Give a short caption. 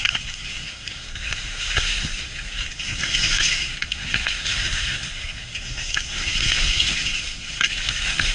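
Skis sliding over groomed snow: a scraping hiss that swells and fades with each turn, over a low wind rumble on the microphone.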